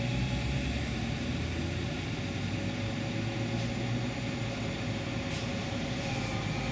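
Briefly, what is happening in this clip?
Utility bucket truck running steadily.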